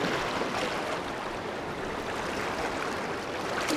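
Sea water washing and sloshing against the rocks, a steady rushing noise with a few small splashes.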